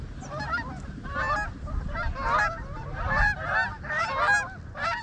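Large flock of waterfowl calling as it flies high overhead: many overlapping calls, dense and continuous.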